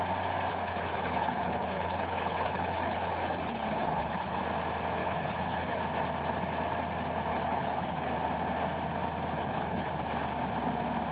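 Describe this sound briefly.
Heavy 6x6 military pontoon-carrier truck's diesel engine running steadily under load as it hauls a bridge pontoon up out of the water.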